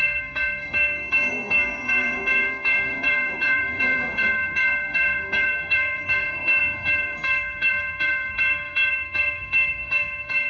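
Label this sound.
crossing bell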